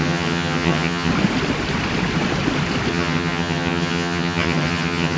Mizarai, Lithuania, little river flows into Nemunas
some little river running into the biggest lithuanian river Nemunas
Alytaus apskritis, Lietuva, 9 September 2022